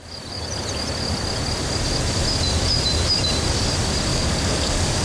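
Countryside ambience fading in: a steady high insect trill with short bird chirps over it, above a low rumble.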